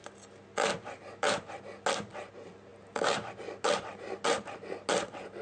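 Chef's knife slicing a shallot into half rings on a wooden cutting board: eight crisp knocks of the blade through the shallot onto the board, about one every 0.6 seconds, with a short pause after the third.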